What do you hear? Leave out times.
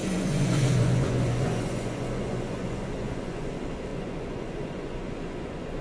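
Steady road-traffic and engine hum around a car standing still in a queue.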